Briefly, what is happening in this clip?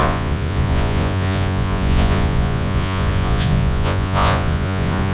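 Busy market-stall ambience: a steady low rumble with faint voices in the background, broken by a dozen or so short knocks and clatters of things being handled.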